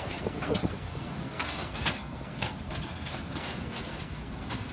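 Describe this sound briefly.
City street traffic, with vehicles passing close by, among them a utility truck towing a cable-drum trailer; a low rumble with scattered clatters and knocks.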